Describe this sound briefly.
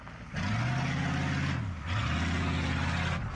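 A truck engine revved hard over and over.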